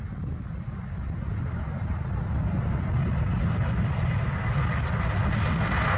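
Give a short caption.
USAF C-40 Clipper (Boeing 737-700) twin turbofan jet engines on a touch-and-go roll down the runway.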